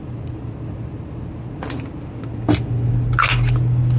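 A few light, scattered clicks and taps as a fountain pen and a small paper chromatography strip are handled, the loudest pair near the end, over a faint low hum.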